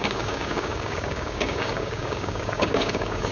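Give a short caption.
Metal ladle stirring bamboo shoots and pork in a large metal cooking pot: scattered clinks and scrapes.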